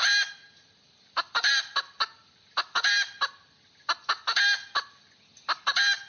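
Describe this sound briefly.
Hen cackling over and over: quick runs of sharp clucks.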